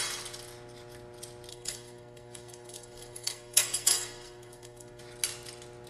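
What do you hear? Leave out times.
Metal corner clamps being handled on a metal workbench: scattered small clicks and rattles as their screw handles are turned.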